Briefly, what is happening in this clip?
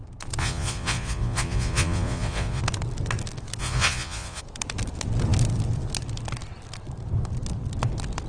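Bonfire of split wood logs crackling, with many irregular sharp pops over a steady low rumble.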